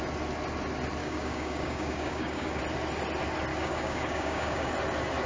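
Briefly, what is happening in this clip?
Grain-bag unloader (AGRAR-bag ex bag) running steadily as it draws grain out of a plastic silo bag: a constant machine drone with many steady tones.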